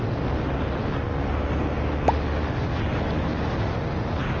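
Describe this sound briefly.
Honda CRF250L single-cylinder four-stroke engine running under way, its pitch rising and falling with the throttle.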